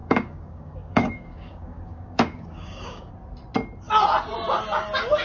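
Four sharp metallic clinks from a small bell pressed by a cat's paw, roughly a second apart, most with a short, high, steady ring after the strike.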